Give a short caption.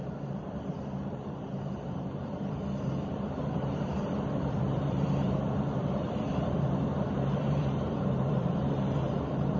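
Steady drone of air-blowing machinery with a low hum while a gravity-feed spray gun sprays grey paint onto a car door.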